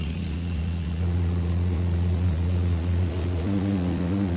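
Auto-rickshaw engine running as it drives along, heard from the passenger cab; its pitch steps up about a second in and again near the end.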